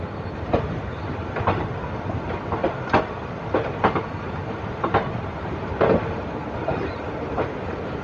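Passenger train moving slowly out of a station: steady running rumble with wheels clacking irregularly over the rail joints, about seven sharp clacks.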